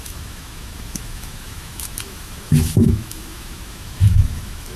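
Light clicks and handling noise as hands work round-nose pliers and thin wire at a mizuhiki flower's stem, with a dull knock about three seconds in, the loudest sound, and a softer one a second later.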